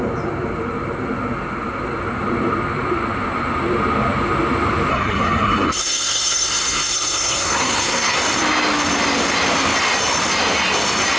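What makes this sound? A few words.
crossing bell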